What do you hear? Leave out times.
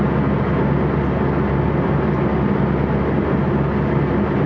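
JR West 223 series 1000 electric train heard from inside its motor car: a steady running noise with a low, even hum that neither rises nor falls.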